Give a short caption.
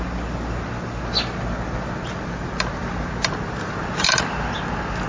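Grey squirrel feeding from a seed tray right by the camera.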